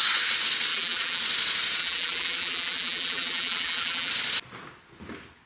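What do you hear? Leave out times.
Stuart No.1 model steam engine running on compressed air.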